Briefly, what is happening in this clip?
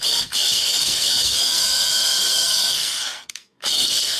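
National EZ6507 cordless drill-driver motor run in repeated bursts on the variable-speed trigger.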